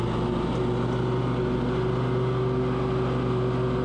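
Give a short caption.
Small gas engine of outdoor power equipment running steadily at a constant speed.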